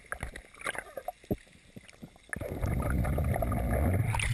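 Underwater sound heard through a camera housing: a few sharp clicks and knocks, then about two seconds of loud, low churning water from a snorkeller's fins kicking close to the camera.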